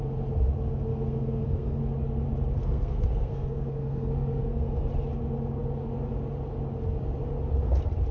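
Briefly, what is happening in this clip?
Steady road noise inside a vehicle's cab cruising at highway speed: a low rumble with a constant engine and tyre hum, and a few brief knocks.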